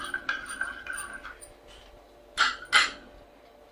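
A metal spoon stirring and scraping thick yogurt chutney in a ceramic bowl, followed by two sharp clinks of the spoon against the bowl about two and a half and three seconds in.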